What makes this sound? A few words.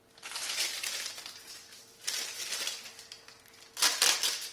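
plastic bag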